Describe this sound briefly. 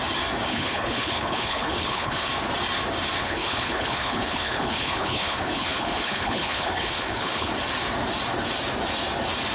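Belt-driven rig of a 1200 W electric motor, heavy flywheel and 3 kVA alternator running steadily at speed.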